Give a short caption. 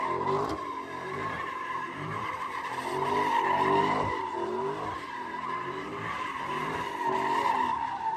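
Dodge Challenger doing donuts: a steady high tyre squeal over the engine, which revs up and down in waves as the car circles.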